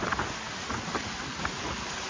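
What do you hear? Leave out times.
Wind buffeting the microphone on an open fishing boat running at speed, with the hull thudding irregularly over the chop.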